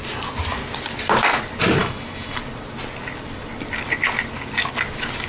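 A man eating spicy instant noodles: two short slurps about a second in, then quiet chewing with faint mouth clicks.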